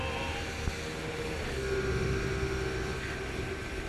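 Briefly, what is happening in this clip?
Motorboat engine running steadily under way on a river, its pitch rising and settling a little a few times, over the rush of water and air.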